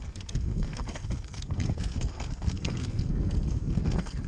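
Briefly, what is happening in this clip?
Mountain bike descending a rocky, stony trail at speed: tyres crunching over loose stones and the bike clattering with rapid, irregular knocks, over a steady low rumble.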